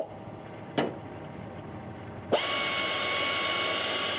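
Pneumatic air ratchet running down the nuts on a hydraulic filter canister cap: a steady high whine that winds down just after the start, a single click about a second in, then the whine again from about two and a half seconds on.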